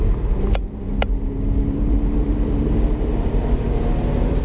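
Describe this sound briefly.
Porsche 986 Boxster S flat-six, fitted with an induction kit and an aftermarket exhaust, revving up hard under acceleration.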